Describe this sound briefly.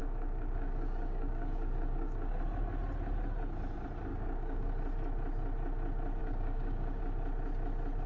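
Mercedes-Benz Citaro city bus's diesel engine running steadily, heard from on board the bus.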